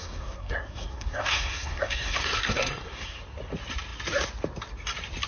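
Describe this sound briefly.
A dog making faint sounds close by.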